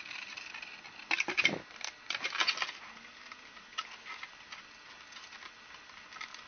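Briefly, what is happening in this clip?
Hobby knife scoring a thin clear plastic RC car body, with scattered scrapes, clicks and crackles as the blade drags and the flexible shell is handled.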